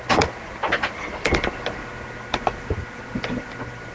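A few irregular light knocks and clicks, spaced about half a second to a second apart, over a faint steady hum.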